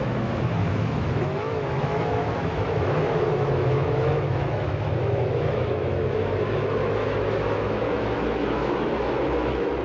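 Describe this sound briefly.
A pack of dirt-track modified stock cars racing, their V8 engines running hard with engine notes rising and falling as the cars pass.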